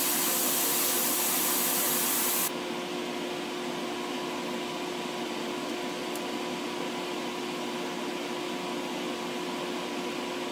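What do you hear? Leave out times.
Airbrush hissing as it sprays paint onto a small diecast truck body.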